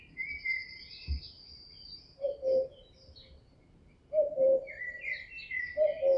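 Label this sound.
cuckoo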